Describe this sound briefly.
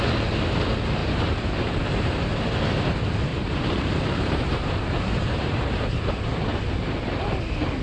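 Steady wind rush buffeting the microphone of a moving Kymco KRV 180 scooter, with the scooter's engine running underneath.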